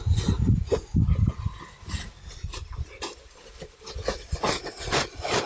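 Plastic garbage bag rustling and crinkling as a cloth jacket is stuffed into it, in irregular crackles.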